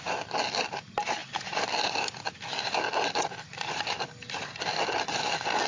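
Wooden pestle pounding and grinding chillies in liquid in a clay mortar: repeated quick scraping strokes of wood against the clay.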